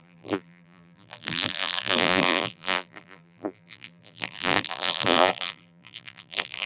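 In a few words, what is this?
card packaging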